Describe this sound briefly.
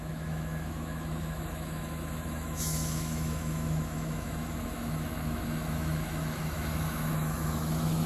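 Chiltern Railways Class 168 diesel multiple unit pulling away and passing close by, its underfloor diesel engines running with a steady low drone that grows louder as the train draws level.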